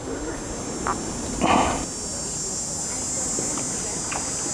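Insects chirring steadily at a high pitch. A few faint clicks and one brief scraping sound, about one and a half seconds in, come from the eel being skinned with tweezers.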